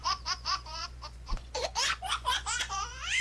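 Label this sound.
laughter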